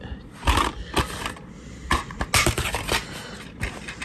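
Green plastic DVD case being handled and opened: a series of short plastic clicks and knocks, the loudest about halfway through.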